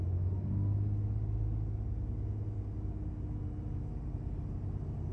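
Setra S 416 GT coach's Mercedes-Benz OM457 inline-six diesel pulling away and driving, heard from inside the passenger cabin as a steady low drone. The engine note steps up about a second in, then holds.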